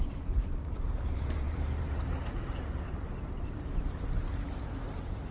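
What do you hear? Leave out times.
Wind buffeting the microphone in a steady low rumble, with small bay waves washing against shoreline rocks.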